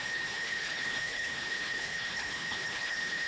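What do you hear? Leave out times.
F-16 Fighting Falcon jet engine at ground idle while taxiing: a loud, steady high-pitched whine over constant rushing noise.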